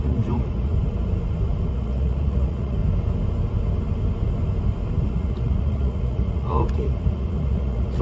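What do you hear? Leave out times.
Steady low rumble inside a car's cabin from the running vehicle.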